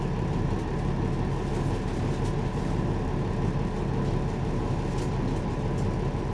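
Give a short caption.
NABI 416.15 transit bus heard from inside at the rear.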